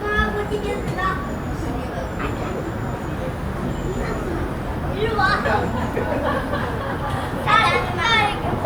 Bangbae District, Family Meeting on a Holiday, children playing a traditional game
27 September 2019, ~18:00